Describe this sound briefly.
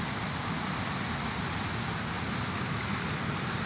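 Steady rushing of water pouring out of the dam's outlet chute and over its concrete lip into foaming white water, an even noise with no breaks.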